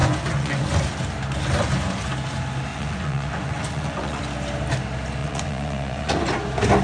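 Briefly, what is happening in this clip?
JCB 130 W wheeled excavator's diesel engine running steadily. Several times, rubble clatters and scrapes as the bucket works through broken brick and concrete.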